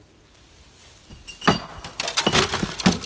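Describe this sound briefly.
AKS-74U short-barrelled Kalashnikov (5.45×39mm) firing short automatic bursts, in two groups.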